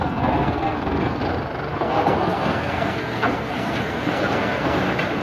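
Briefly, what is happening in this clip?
Kubota M95 tractor's diesel engine running steadily.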